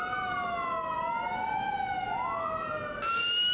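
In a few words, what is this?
siren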